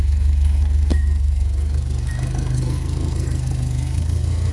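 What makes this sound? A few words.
truck engine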